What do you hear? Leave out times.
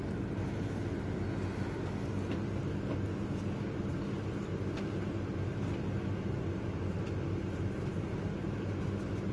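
A steady low mechanical hum, even throughout, with a few faint clicks over it.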